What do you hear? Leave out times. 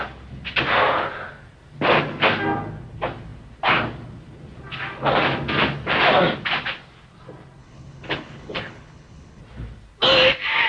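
A scuffle between two men: short strained grunts and breaths mixed with shuffling and bumps of bodies on the ground.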